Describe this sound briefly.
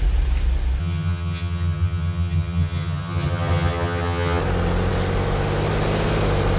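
A car engine running with a low, steady rumble that slowly grows louder.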